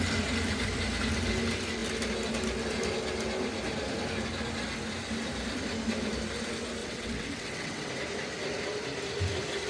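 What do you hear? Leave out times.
Battery-powered Plarail toy shinkansen trains running on plastic track: a steady small-motor whir with the rattle of the wheels on the rails.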